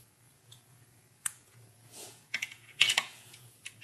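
A few faint, sharp clicks and taps as a sample cuvette is handled and set into a benchtop turbidity sensor, the loudest cluster about three seconds in, over a faint low hum.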